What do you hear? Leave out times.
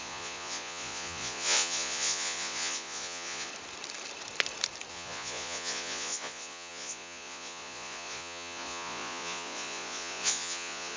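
Crunching, crackling footsteps and rustling of someone walking over dry ground, an uneven run of sharp clicks with no steady rhythm.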